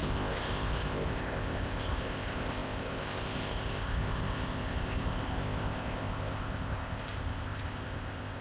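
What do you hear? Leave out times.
Road traffic.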